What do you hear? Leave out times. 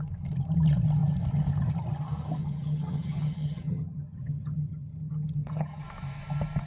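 Underwater sound picked up by a diving camera: a steady low rumble, with the gurgle of a scuba diver's exhaled regulator bubbles coming and going.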